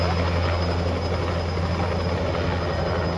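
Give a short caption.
Light single-rotor helicopter flying low overhead.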